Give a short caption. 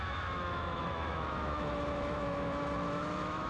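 Honda CBR600RR's inline-four engine revving hard on track, over steady wind rush on the onboard microphone.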